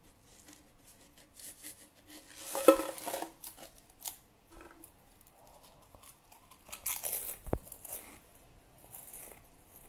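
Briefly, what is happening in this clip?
Stacked potato crisps (Pringles) being bitten and crunched close to a phone microphone, in several short crackling bursts.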